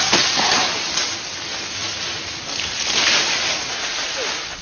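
Palm fronds rustling in the wind as an even hiss, swelling near the start and again about three seconds in, with a few faint clicks.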